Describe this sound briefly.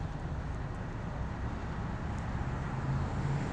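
Street traffic noise with a vehicle engine idling as a low steady hum.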